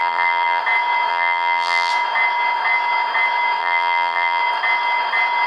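ESU LokSound sound decoder in an HO-scale F40PH-2D model locomotive, through its small speaker: diesel locomotive running sound with a steady whine and a bell ringing about twice a second, and a short hiss about one and a half seconds in.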